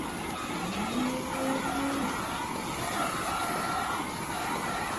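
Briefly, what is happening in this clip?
Milking parlour equipment running with a steady mechanical noise while a milking cluster is handled and its teat cups are put on a cow's udder.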